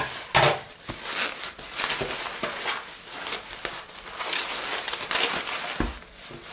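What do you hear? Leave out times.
Plastic bubble wrap crinkling and rustling as it is cut with scissors and peeled off a cardboard box, with a few sharper knocks among the rustling.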